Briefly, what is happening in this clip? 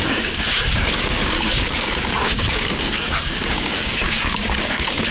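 Mountain bike riding down a dirt trail, heard from the rider's GoPro: a dense rumble of wind on the microphone under a continuous clatter and rattle of the bike over bumps.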